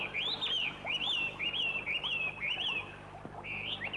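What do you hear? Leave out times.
Small songbirds chirping, a quick run of short, bending chirps repeated many times.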